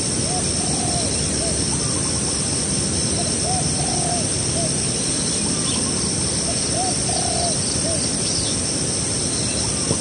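Spotted dove cooing faintly: three alike phrases about three seconds apart, each a short note, a longer wavering note and a short closing note. A steady high insect drone runs behind.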